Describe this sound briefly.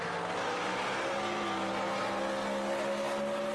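Two drag cars, one of them a 1941 Willys, launching off the line at wide-open throttle and running down the strip. The loud engine note climbs steadily in pitch.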